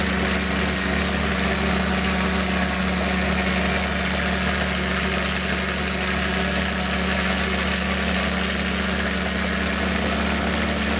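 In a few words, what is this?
pulsejet engine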